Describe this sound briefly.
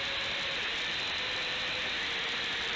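Loud steady hiss of an analog FPV video link's audio recorded by the goggles' DVR, with the 5-inch quadcopter's motor whine wavering in pitch faintly under it.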